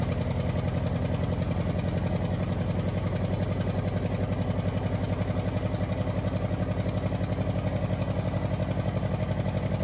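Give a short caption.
Old lorry's diesel engine, first started after about twenty years, running away: it runs on its own at a steady, unchanging speed.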